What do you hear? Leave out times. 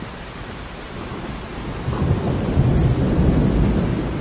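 Steady rain falling on a window pane.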